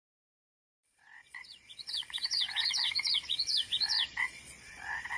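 Frogs calling in a chorus, rapid pulsing trills mixed with quick falling chirps repeated several times a second, over a steady high hiss. It starts about a second in after silence.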